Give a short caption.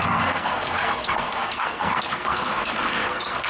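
Three dogs play-growling and vocalizing as they scuffle in a tug-of-war over a toy.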